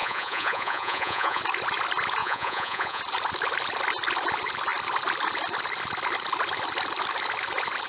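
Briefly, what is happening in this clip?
Aquarium water bubbling and trickling steadily, with a fine crackle of bursting bubbles.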